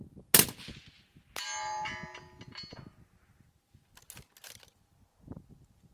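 A 6.5 Creedmoor rifle shot from a Desert Tech SRS-A1 Covert, then about a second later a steel target ringing with a clear metallic tone that fades over more than a second. A few faint clicks follow.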